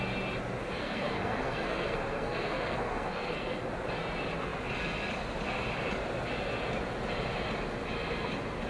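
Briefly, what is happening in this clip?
Road and engine noise inside a car's cabin in slow freeway traffic.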